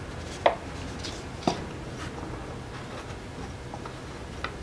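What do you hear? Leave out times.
Sawdust poured into a tin can and packed down with a wooden dowel: quiet rustling and scraping with a handful of sharp knocks.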